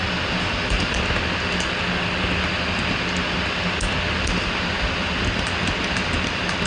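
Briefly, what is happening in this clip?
Typing on a computer keyboard.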